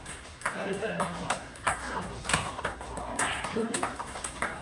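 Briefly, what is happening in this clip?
Table tennis multiball drill: ping-pong balls fed in quick succession and struck with paddles, each ball clicking off the bat and bouncing on the Stiga table in a rapid, unbroken run of hits.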